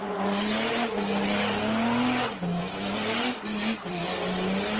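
Mercedes OM606 turbo-diesel in a Nissan Patrol 4x4, revving hard in surges as the truck spins donuts on loose gravel. The engine note climbs and then drops back several times, under a hiss of spinning tyres and spraying gravel.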